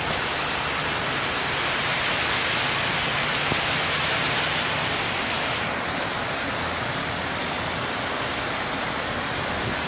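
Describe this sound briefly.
Heavy rain falling steadily, an even hiss of rain on the road, with traffic passing through the wet street.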